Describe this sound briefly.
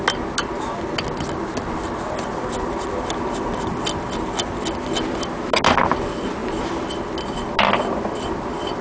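Cast-iron hand-crank wheel of a Willcox & Gibbs sewing machine being turned and handled on its wooden base, giving light irregular mechanical clicks and ticks, with a few louder knocks.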